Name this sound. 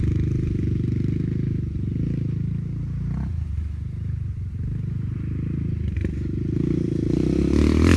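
ATV engine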